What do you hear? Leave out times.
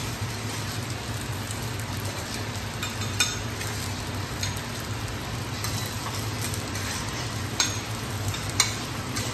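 Metal spatulas scraping, chopping and tapping on a steel teppanyaki griddle as garlic fried rice is tossed, with a light sizzle of the rice on the hot plate. Frequent short clinks and scrapes over a steady low hum.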